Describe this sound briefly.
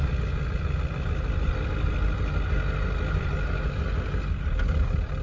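1995 Ford F-350's 7.3L Powerstroke turbo-diesel V8 running under way, heard from inside the cab, its engine note rising and falling several times as the truck is driven and shifted through the manual gearbox.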